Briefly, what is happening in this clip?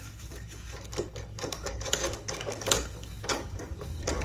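Vintage Cornely L chainstitch embroidery machine stitching with an uneven run of clicks and clatters. The machine is starting to jam: the yellow wrapping thread's tension is set too tight.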